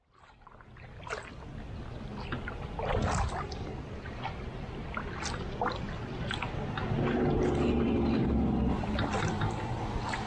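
Double-bladed paddle strokes dipping and splashing into river water beside a canoe, with drips running off the blades. A louder low rumble swells and fades about seven to nine seconds in.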